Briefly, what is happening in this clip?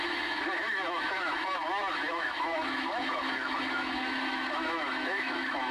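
Galaxy DX-2547 CB base station's speaker receiving a distant station.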